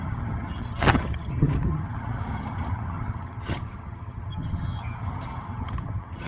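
Shovel scooping compost and tipping it into a wheelbarrow: scraping and soft thuds with a few sharp knocks, the loudest a second or two in. A steady low rumble runs underneath.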